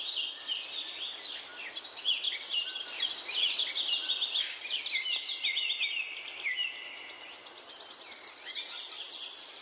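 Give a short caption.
Several songbirds singing at once, a dense mix of quick chirps and whistled notes.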